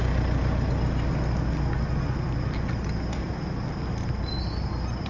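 Low wind rumble on the microphone of a phone carried on a moving bicycle, easing slightly, with crickets trilling steadily in the background.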